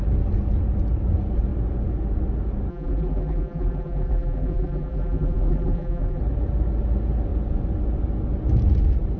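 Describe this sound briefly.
Steady low rumble of a car driving on city streets, the engine and tyres running over the road, with two brief louder thumps.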